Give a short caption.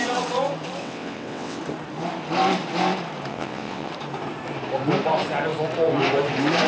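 Rallycross car engines revving hard at speed, the engine note rising and falling over and over as the cars accelerate, lift and change gear on a loose gravel track.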